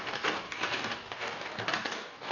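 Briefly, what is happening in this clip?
Breakfast being made by hand: long stretches of loud plastic-bag rustling.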